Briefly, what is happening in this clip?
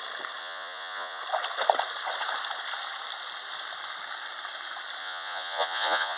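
Dog swimming in pond water.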